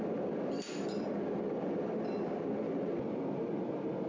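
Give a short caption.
Hammer blows on a 3/8-inch hand fuller set against red-hot steel held in a vise, as the eye bevels of a forged buzzard head are cut.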